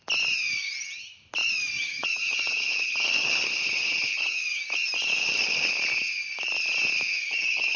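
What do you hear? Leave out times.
Breeschoten Colonnade 300 firework battery firing a rapid series of whistling shots.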